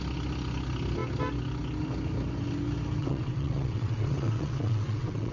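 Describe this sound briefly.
Motorcycle engine of a motorela, a motorcycle-drawn passenger cab, running steadily under way.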